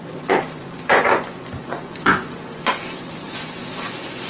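Wooden spatula stirring rice and beans in a stainless steel skillet: four sharp scrapes and knocks in the first three seconds, then a steady sizzle of the rice frying in the hot pan.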